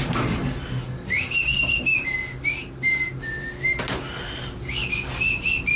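A person whistling a short tune in two phrases, the notes stepping up and down, with a few sharp clicks in between.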